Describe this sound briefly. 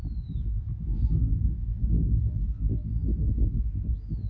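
Steady, gusty wind rumble on the microphone across an open field. About seven short, high whistles, each falling in pitch, are heard over it at irregular intervals.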